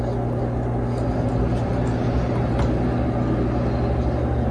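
Steady low machine hum, even and unchanging, with a few faint light ticks over it.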